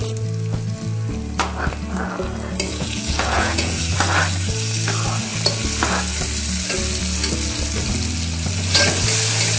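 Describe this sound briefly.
Chopped vegetables sizzling in hot oil in an aluminium pressure cooker, stirred with a steel ladle that clicks and scrapes against the pot.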